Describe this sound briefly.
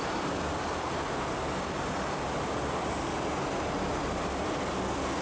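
MTR Kwun Tong Line C-Train running slowly along the elevated track: a steady rumbling running noise.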